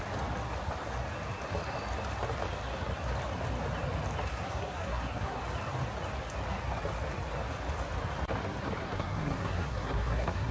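Steady rain falling, with scattered separate drops ticking.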